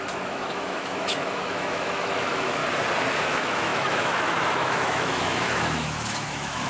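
Airbus A320's twin CFM56 turbofan engines on final approach: a steady jet roar and hum that grows louder as the airliner closes in, with a brief dip near the end.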